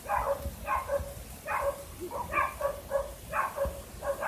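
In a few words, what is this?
dog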